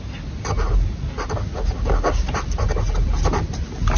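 A pen writing on paper: faint, short scratching strokes in quick succession, beginning about half a second in.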